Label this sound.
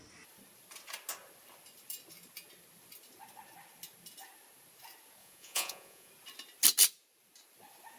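hammer drill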